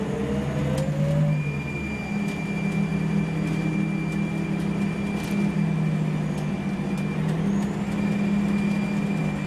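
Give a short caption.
Scania L94UB city bus's CNG engine and ZF five-speed automatic gearbox heard from inside the passenger cabin.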